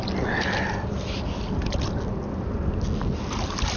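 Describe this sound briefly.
Water sloshing over a steady low rumble.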